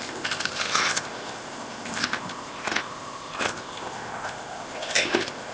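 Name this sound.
eating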